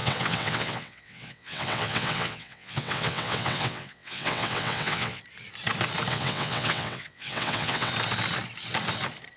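Power Functions XL motor driving a motorized Lego Technic Extreme Adventure on its tracks: a motor whirring and plastic gears and tracks clattering rapidly. It goes in about six short runs, stopping and starting again each time.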